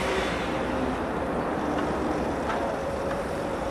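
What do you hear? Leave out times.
NSB Class 73b electric multiple unit pulling away over snow-covered track: a steady rushing rumble.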